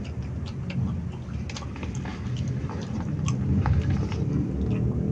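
Close-up chewing of a mouthful of nasi kuning (yellow rice), with many small wet mouth clicks and smacks, over a steady low hum.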